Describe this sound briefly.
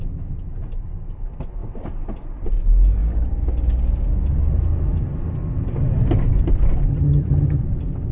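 Car driving along a town road.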